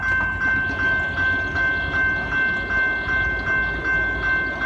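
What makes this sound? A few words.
crossing bell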